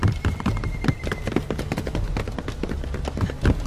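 Many quick footfalls from several people running, a dense series of short knocks over a low rumbling bed, from the drama's sound track.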